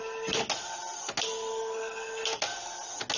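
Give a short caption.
Dot matrix printer printing line after line.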